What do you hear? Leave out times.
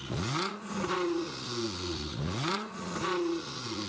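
Nissan GT-R's twin-turbo V6 breathing through an Armytrix aftermarket exhaust, revved repeatedly while parked.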